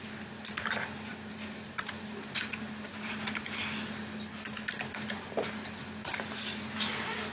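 Computer keyboard keys being typed in short, irregular bursts of clicks over a faint steady hum.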